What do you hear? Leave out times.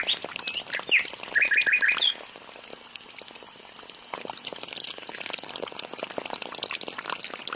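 Water from a small homemade pump's hose pouring and splashing into a shallow pool, a steady wash.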